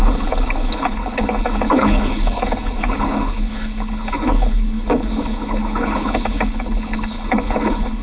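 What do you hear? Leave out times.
Outboard motor running steadily at low speed, with water splashing and slapping against the hull in irregular spurts.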